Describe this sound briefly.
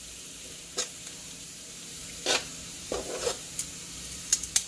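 Sliced sausages and onion rings sizzling in oil on a griddle, a steady hiss.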